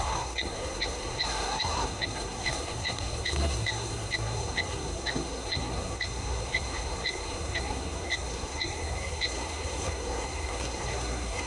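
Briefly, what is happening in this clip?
Blacksmith lapwing alarm call.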